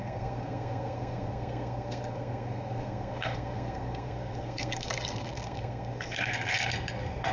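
A stirred martini pouring in a thin, faint trickle from a mixing glass into a cocktail glass, with drips and a few light clinks of glass or ice about halfway through and near the end, over a low steady room hum.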